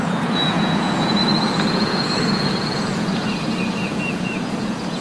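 Field sparrow singing faintly: one long, high, thin trill that grows stronger over about three seconds. A short run of lower repeated notes from another bird follows, with faint high chirps from other birds in the background.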